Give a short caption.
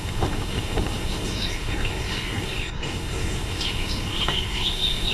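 Birds chirping over a steady low rumbling background noise.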